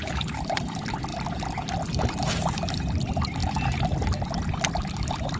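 Water sloshing and gurgling against a boat's hull: a steady wash of small splashes and trickles.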